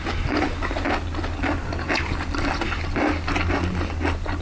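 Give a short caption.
Close-miked crunching and chewing of fresh lettuce wraps: a steady run of wet, crisp crunches.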